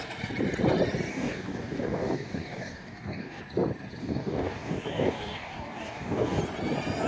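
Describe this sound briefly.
Two electric RC monster trucks, a Traxxas X-Maxx among them, driving hard on a dirt track.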